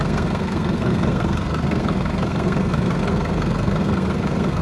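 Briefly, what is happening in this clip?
Chevrolet Tavera's engine idling steadily with a faint even ticking, running so that its alternator-driven vacuum pump can be checked at the booster hose; the pump is delivering correct vacuum.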